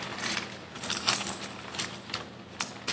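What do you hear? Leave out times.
Pages of a Bible stuffed with loose papers being leafed through by hand: a string of soft, irregular paper rustles and flicks.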